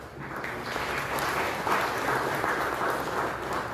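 Audience applauding, building up over the first second and then going on steadily.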